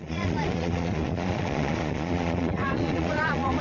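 Wind buffeting the microphone and the steady road and engine noise of a moving truck, heard from its open cargo bed.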